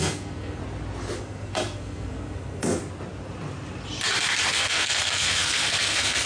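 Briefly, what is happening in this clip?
Ice scooped and rattled at an ice maker, with irregular clinks, clatter and a few sharp knocks.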